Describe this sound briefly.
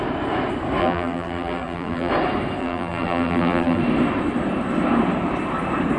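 Airbus A300-600 freighter's twin jet engines as it flies low overhead on landing approach with gear down: a steady, loud jet rumble that swells and eases slightly.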